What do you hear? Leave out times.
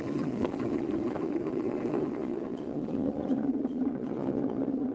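Miniature live-steam locomotive, a model of DSB's F-class engine.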